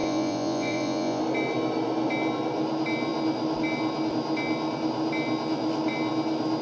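Kato Sound Box playing back a diesel locomotive sound for the MP36PH through a small speaker. The engine runs steadily while a locomotive bell rings evenly, a little more than once a second, as the train pulls out.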